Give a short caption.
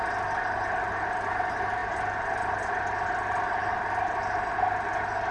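Heavy diesel machinery of a sheet-piling rig running steadily at constant speed, a loud even drone with a steady whine in it.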